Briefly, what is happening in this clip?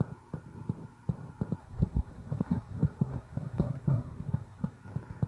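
Handling noise on a smartphone picked up by its own microphone.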